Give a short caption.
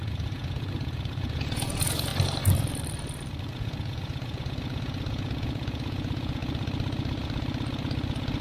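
Minimax 1100R ultralight's engine idling steadily with its propeller turning while the aircraft taxis, with a few sharp knocks and rattles over it.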